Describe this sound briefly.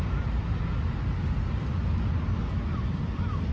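Outdoor ambience: a steady low rumble.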